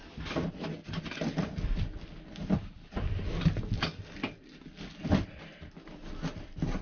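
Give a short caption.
Kraft-paper-backed fiberglass insulation being rolled and pushed up through a hole into a trailer's ceiling cavity: irregular rustling and crinkling with scattered knocks and bumps against the ceiling panel.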